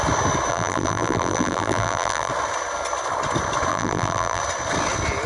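Tractor engine running at a distance while pulling a manure spreader, growing fainter, with wind rumbling on the microphone.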